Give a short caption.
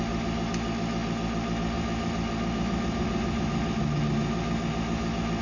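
Small airbrush compressor motor running with a steady hum.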